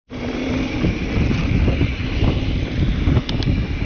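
Giant Reign mountain bike rolling along a dirt trail: a steady low rumble of tyres on dirt and wind on the microphone, with two sharp clicks shortly before the end.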